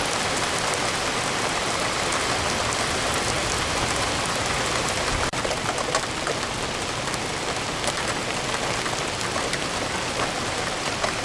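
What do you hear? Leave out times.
Steady rain, an even hiss of falling rain on a surface, with a few brief louder ticks of drops.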